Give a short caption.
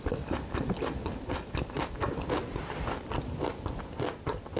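Close-up chewing of a mouthful of bibimbap with seasoned bean sprouts and julienned raw radish, a steady run of small wet crunches and bites.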